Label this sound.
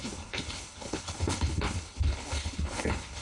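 puppy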